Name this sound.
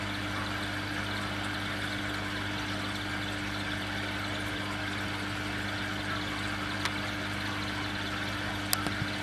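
aquarium pump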